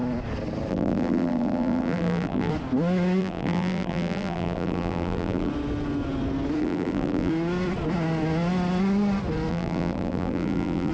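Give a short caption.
Dirt bike engines riding off-road, revving up and dropping back over and over as the riders work the throttle and shift.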